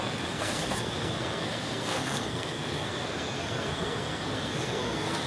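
Steady outdoor forest ambience: an even background hiss with a continuous high-pitched drone running through it.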